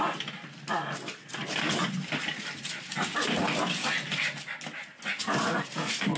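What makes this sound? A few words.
puppy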